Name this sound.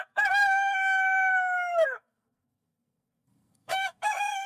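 rooster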